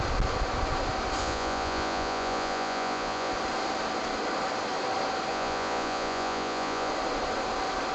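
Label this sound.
machine noise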